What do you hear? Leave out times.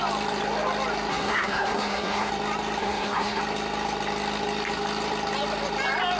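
Portable fire pump engine idling steadily on its platform.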